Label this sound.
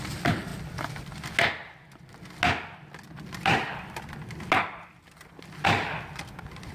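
hammer on wedge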